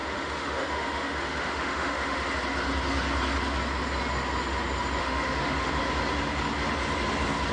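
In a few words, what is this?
diesel locomotive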